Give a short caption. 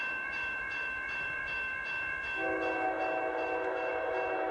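Grade-crossing bell ringing steadily.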